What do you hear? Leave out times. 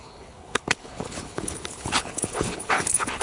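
A young German Shepherd, excited in rough play, whimpering and yipping with panting breaths.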